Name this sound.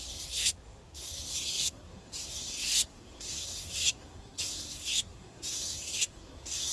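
knife sharpening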